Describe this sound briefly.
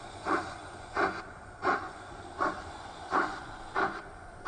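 Steam-exhaust chuffs from the sound decoder of a Gauge 1 DR Class 52 steam locomotive model, played through its loudspeaker over a steady hiss.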